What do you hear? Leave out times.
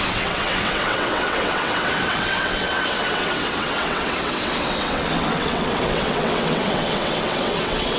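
Airbus A330 jet airliner on landing approach, passing the listener: a high turbofan whine over a growing roar.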